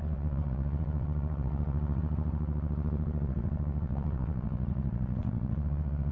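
Yamaha MT-07 parallel-twin engine running steadily at low revs, with a fast, even pulse, as the bike rolls slowly in traffic.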